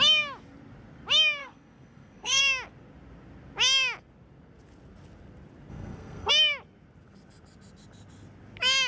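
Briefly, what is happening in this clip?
Baby kitten meowing very loud.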